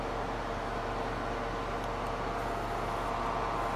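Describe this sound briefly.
Diesel locomotive standing at the platform with its engine running steadily, a constant drone with several steady tones.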